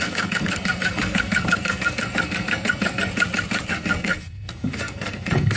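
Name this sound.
sewing machine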